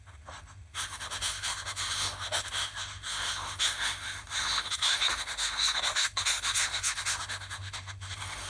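Paper rustling and crinkling in the hands while liquid glue is squeezed from a plastic squeeze bottle onto the back of a paper cutout, with small ticks and one sharper tick about halfway; it starts about half a second in.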